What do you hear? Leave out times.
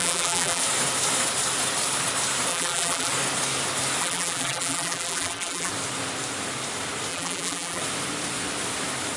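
Nova NWFD-350 automatic high-speed square-bottom paper bag machine running at production speed: a dense, fast, even mechanical clatter of rollers and gearing.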